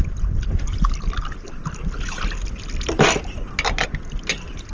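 Water trickling, with scattered small clicks and one sharper noise a little past two and a half seconds in, over a steady low rumble.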